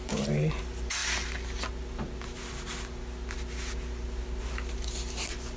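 Tarot cards being handled and laid down on a cloth-covered table: a soft swish of a card sliding about a second in, then a few faint taps and clicks, over a low steady hum.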